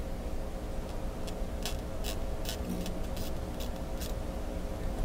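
Soldering iron and tweezers working a corroded resistor lead loose from a circuit-board joint: a scatter of about a dozen short, sharp ticks through the middle, over a low steady hum. The joint is heavily corroded and tough to free.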